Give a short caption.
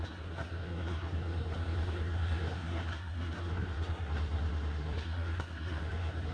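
Duewag VT628 diesel multiple unit pulling away.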